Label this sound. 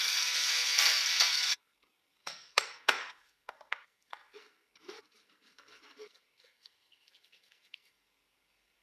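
table saw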